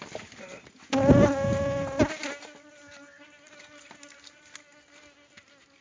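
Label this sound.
insect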